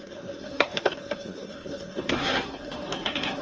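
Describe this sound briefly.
Coleman pressurized liquid-fuel camp stove being lit: a few sharp clicks and knocks.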